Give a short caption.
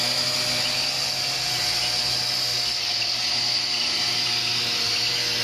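Two-stroke moped engine held at steady high revs for a burnout, running flat out without any rise or fall in pitch.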